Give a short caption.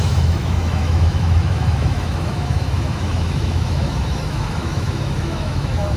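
Idling fire apparatus engines: a steady low rumble, with indistinct voices.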